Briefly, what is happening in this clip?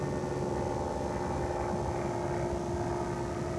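Avid light aircraft's engine and propeller droning steadily as the plane flies a short-field approach over the trees.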